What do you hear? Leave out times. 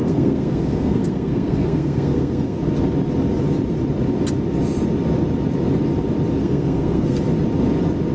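Airbus A320-200 cabin noise in flight: a steady, loud rumble of engines and airflow with a faint steady hum.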